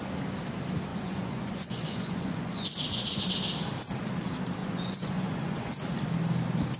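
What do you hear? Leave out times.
Birds singing.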